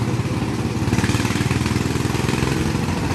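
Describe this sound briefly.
Power tiller's single-cylinder diesel engine running steadily under load as it pulls a stuck, straw-laden trolley.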